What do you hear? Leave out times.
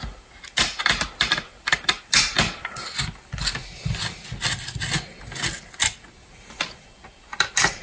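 Small screwdriver turning small screws out of a circuit board mounted in a plastic case, with irregular light clicks and ticks of metal on metal and of screws being handled and set down.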